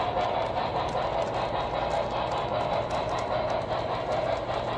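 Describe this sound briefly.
Wheels of HO-scale model passenger cars rolling over the layout's track: a steady rolling whir with faint light ticks.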